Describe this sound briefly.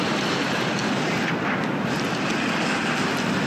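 Airport terminal forecourt ambience: a steady low rumble of vehicles and engines, with a few sharp clicks scattered through it.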